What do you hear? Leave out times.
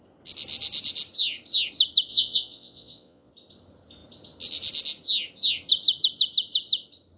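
Black-headed European goldfinch singing its 'chir-chir' phrase over and over.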